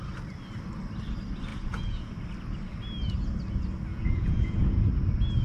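A steady low rumble of wind on the microphone over open water, with several short, curving bird chirps scattered through it.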